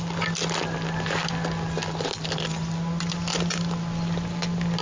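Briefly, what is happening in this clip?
Irregular clicks, taps and knocks of kitchen utensils being handled, over a steady low hum.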